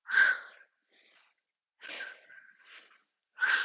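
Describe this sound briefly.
A woman's hard breathing while she exercises.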